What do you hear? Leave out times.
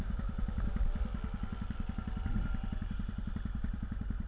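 Yamaha XT660X single-cylinder engine through Leo Vince exhausts, pulling away and accelerating, with heavy wind rush on the camera microphone at speed.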